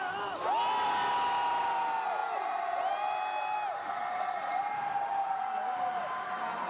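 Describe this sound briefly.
Basketball bouncing and sneakers squeaking on a wooden gym floor during a game, with voices calling out across an echoing hall.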